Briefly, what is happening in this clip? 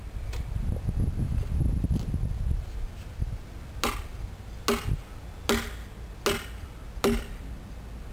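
Bosch 11264EVS rotary hammer with an HS1924 ground rod driver bit, hammering half-inch rebar into the ground.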